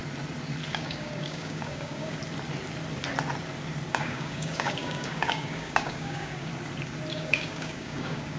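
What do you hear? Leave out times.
Urad dal vadai (lentil fritters) frying in hot oil in a pan: a steady bubbling with scattered sharp pops and crackles, over a low steady hum.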